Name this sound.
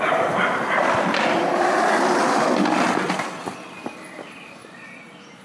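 skateboard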